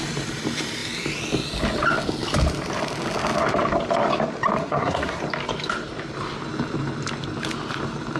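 Pan of salted water at a boil, with scattered small wet clicks and splashes as handfuls of live prawns are handled and dropped in.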